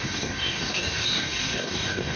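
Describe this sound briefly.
Loaded rock hopper cars of a Union Pacific freight train rolling steadily past, a continuous heavy rumble of steel wheels on rail with high-pitched wheel squeals coming and going.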